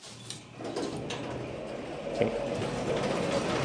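A click as an old passenger lift's call button is pressed, then the lift running with a steady low hum and a few clicks as it arrives and its doors slide open.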